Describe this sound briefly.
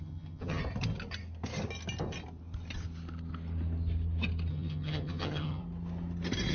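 Ceramic plates and broken crockery clinking and clattering as they are picked up and shifted about in a metal dumpster, in many separate knocks and chinks.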